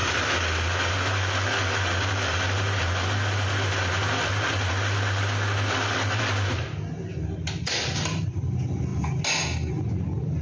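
Countertop electric food processor motor running steadily under load, a loud even whir with a low hum. About six and a half seconds in it gives way to a rougher rumble with a few sharp clicks.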